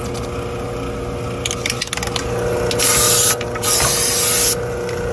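Aerosol can of clear Flex Seal rubber coating spraying in two short hisses, each about half a second long, after a run of quick sharp clicks.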